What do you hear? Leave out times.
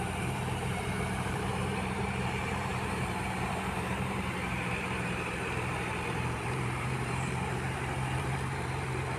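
Several diesel farm tractor engines running steadily under heavy load, a continuous low drone, as they tow a fully loaded sugarcane trailer through mud.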